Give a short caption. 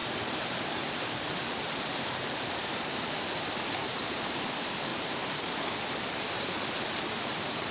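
Water rushing and churning over rocks and branches in a narrow inflow channel: a steady, even rush with no breaks.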